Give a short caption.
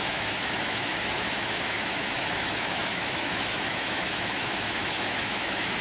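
Railway ballast cleaner at work: a loud, steady rush of noise from its machinery and ballast stones pouring back onto the track.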